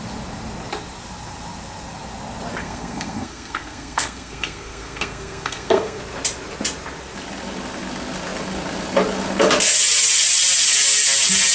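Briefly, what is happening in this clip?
A few light clicks and taps as a pedal is threaded onto a crank arm and tightened with a hex key.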